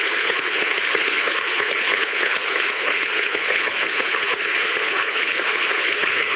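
A roomful of people applauding: steady, sustained clapping.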